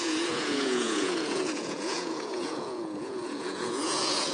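HSP radio-controlled rally car's motor revving, its pitch rising and falling again and again as the car speeds up and slows, with hiss from the small tyres on asphalt.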